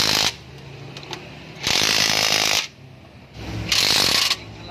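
A long-handled ratchet wrench clicking in three quick runs, each under a second, as its handle is swung back between pulls while cylinder head bolts are tightened.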